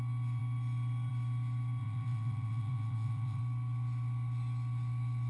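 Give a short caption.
Tormach 1100M CNC mill running with a steady, loud mechanical hum.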